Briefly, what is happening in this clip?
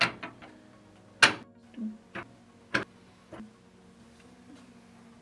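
Wooden toy train cars clicking and knocking on a wooden tabletop as they are handled and joined by their magnet couplings.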